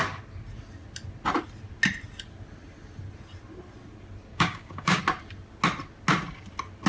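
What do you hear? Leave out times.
Scattered hammer blows and metal clinks on aluminium extrusion and a steel tray as a stubborn rivet is knocked out.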